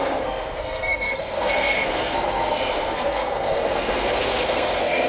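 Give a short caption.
Radio-controlled 1/14-scale hydraulic wheel loader working: a steady whine from its motors and hydraulic pump that rises and falls in pitch with the load.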